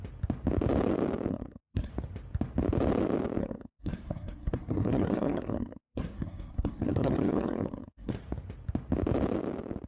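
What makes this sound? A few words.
fireworks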